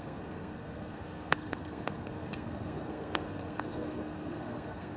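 Steady outdoor background noise with a faint low hum, broken by scattered sharp clicks; the loudest click comes about one and a half seconds in.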